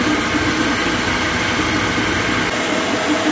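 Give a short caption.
Creality K1 Max 3D printer running a fast print: a steady rush of cooling-fan noise with the stepper motors' whining tones wavering and shifting in pitch as the print head moves.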